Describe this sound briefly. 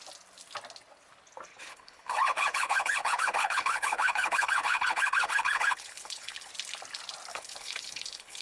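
Metal machine parts being cleaned by hand, heard as a string of short brushing and scraping passages.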